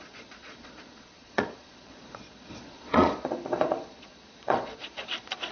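Pieces of wood knocked and set down on a wooden workbench: three sharp knocks, the loudest about three seconds in with a short rattling clatter after it, then a run of light clicks near the end.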